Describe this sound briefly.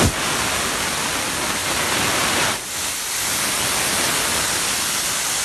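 SATA 4000B HVLP spray gun hissing as its trigger is pulled, atomizing denatured alcohol with compressed air. After a few faint clicks.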